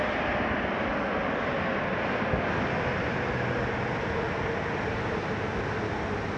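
Loud, steady mechanical roar with one tone in it slowly sinking in pitch.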